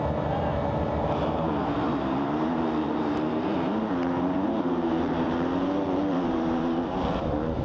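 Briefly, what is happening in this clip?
Motocross bike engine heard from the bike's own onboard camera.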